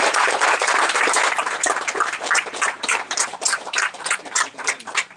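Small audience clapping, dense at first and thinning to scattered single claps near the end.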